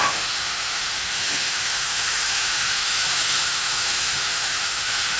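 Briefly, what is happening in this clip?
Mutton pieces in curry gravy sizzling steadily in a hot frying pan of oil with fried onions, stirred with a wooden spatula.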